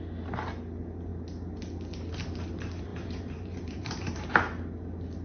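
Kitchen knife cutting through a raw chicken leg at the thigh–drumstick joint on a wooden cutting board: faint scrapes and soft clicks, with one sharper click about four and a half seconds in.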